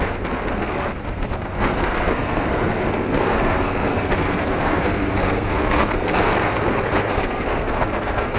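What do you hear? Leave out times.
Wind rushing over a helmet-mounted camera microphone at road speed, with a motorcycle engine note rising and falling faintly underneath.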